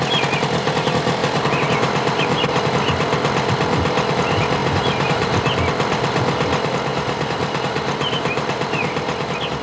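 Moped engine idling with a fast, even putter.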